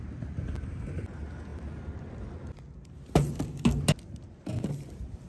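Steady low outdoor rumble of wind and street noise, then a series of sharp knocks and clanks in the second half from books being pushed through a metal library book-return slot.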